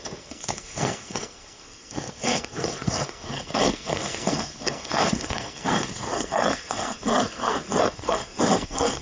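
Footsteps crunching in snow at a walking pace, then near the end a folding bow saw cutting into a rotten tree stump with quick, regular back-and-forth strokes.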